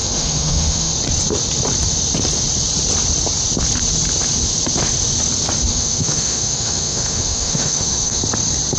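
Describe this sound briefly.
A steady, high-pitched insect chorus, with irregular soft crackles of footsteps through leaf litter and undergrowth.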